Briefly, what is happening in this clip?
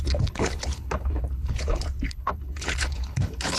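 Sounds aboard a small wooden sampan at sea.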